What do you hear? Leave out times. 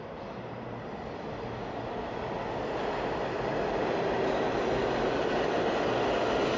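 R160 subway train running into the station and slowing.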